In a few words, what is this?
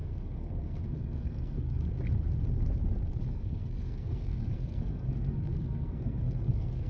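road traffic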